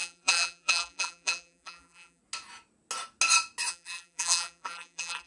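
A metal spoon scraping and clinking against a nonstick frying pan as sautéed onion is scooped out of it: a quick, irregular run of about fifteen short scrapes, each with a slight metallic ring.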